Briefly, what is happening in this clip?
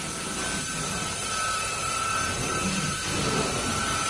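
Carpet-cleaning extraction wand sucking water and dirt out of carpet.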